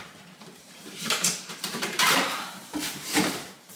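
Cardboard helmet box being opened by hand: the flaps and lid scrape and rustle in a series of short, irregular rubs and knocks, loudest a little past the middle.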